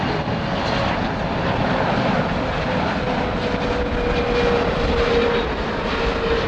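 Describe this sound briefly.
Jet engines of a Boeing 777-300ER on final approach.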